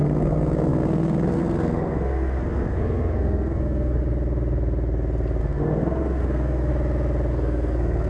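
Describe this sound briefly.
5.0-litre V8 of a 2020 Ford Mustang heard from inside the cabin, its exhaust set to sport mode. It runs steadily while driving.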